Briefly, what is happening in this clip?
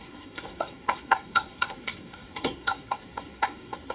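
A utensil scraping and clicking against a square UNIFLAME aluminium camp cooker, stirring curry powder as it dry-roasts over a small gas stove.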